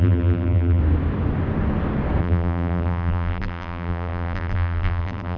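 Rushing wind and tyre noise from a bicycle ridden over alley pavement, picked up by a camera riding along with it. A low steady hum fades out about a second in, and scattered light clicks and rattles come through in the second half.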